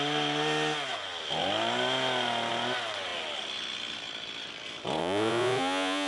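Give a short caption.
Gas chainsaw cutting dead branches high in a tree.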